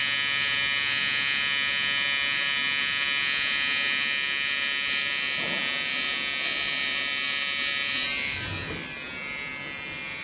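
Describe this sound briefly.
Electric permanent-makeup pen running with a steady, high-pitched buzz while implanting pigment into an eyebrow.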